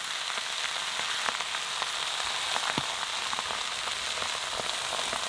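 Shredded cabbage frying in hot oil in a wok: a steady sizzling hiss with scattered light crackles as the heap is added and turned.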